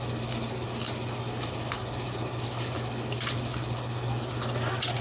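Mouth sounds of someone chewing a shawarma wrap: a few short sharp clicks, scattered at first and bunched near the end, over a steady low hum.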